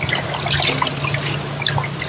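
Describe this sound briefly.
Water sloshing, splashing and trickling in a stainless steel bowl as soaked bamboo leaves are rinsed and rubbed by hand.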